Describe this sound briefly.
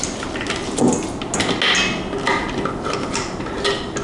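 Silicone spatula scraping nut paste out of a Kenwood food processor's plastic bowl into a stainless steel mixing bowl.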